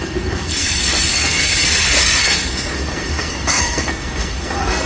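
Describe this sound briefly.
Railroad cars rolling past with a steady deep rumble, their steel wheels squealing on the rail in high, on-and-off tones.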